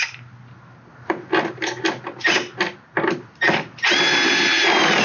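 Cordless electric screwdriver backing out T25 Torx screws from a motorcycle fairing: two short steady whines, each dropping in pitch as the motor stops, one at the start and a longer one near the end, with a run of sharp clicks between them.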